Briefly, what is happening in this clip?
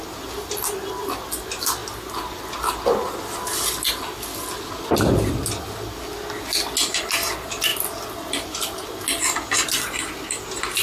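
Close-up eating sounds.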